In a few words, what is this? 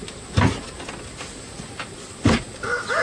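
rooster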